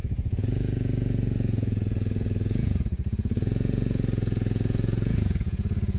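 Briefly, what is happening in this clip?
Motorcycle engine running steadily under way, close to the microphone.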